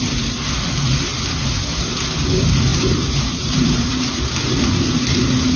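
Bamboo-stick sparklers burning with a faint, steady sizzle, while a jet-flame torch lighter lights the next stick.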